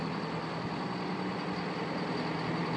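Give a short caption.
Fire department ladder truck's diesel engine running at low speed as it rolls slowly past close by, a steady low hum that grows gradually louder.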